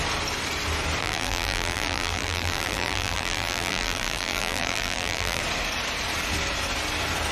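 Weaving loom machinery running: a loud, steady mechanical din with a low hum underneath.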